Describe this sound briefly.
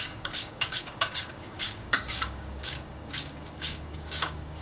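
Ratcheting wrench clicking in quick runs as it turns nuts on an engine block, with sharp metal clicks and clinks.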